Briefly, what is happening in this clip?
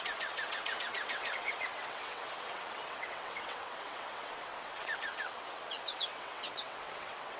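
Small songbirds calling: many short, high chips scattered throughout, with brief runs of quick twittering notes here and there, over a steady background hiss.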